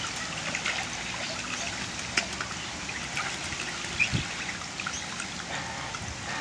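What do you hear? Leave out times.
Domestic ducks splashing and flapping in a small paddling pool.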